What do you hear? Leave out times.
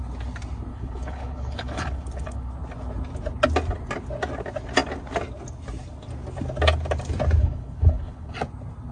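Plastic wiring-harness connectors and cables being handled and plugged into the back of a car's head unit.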